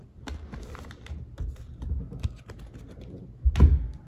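Light clicks and taps of trading cards and foil card packs being handled on a tabletop, with a louder low thump about three and a half seconds in.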